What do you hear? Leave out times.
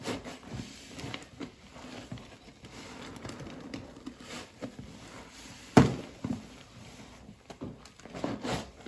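Epoxy sponge soaked in thick soap suds, squeezed and kneaded over and over by rubber-gloved hands in a plastic tub: irregular wet squelches.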